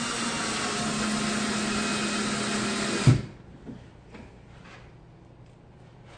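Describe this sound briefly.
Cordless drill driving 3/4-inch galvanized decking screws through a mount into a plastic kayak hull: a few short trigger pulses.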